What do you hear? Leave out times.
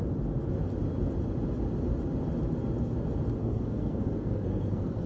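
Cabin of a McDonnell Douglas MD-88 airliner landing.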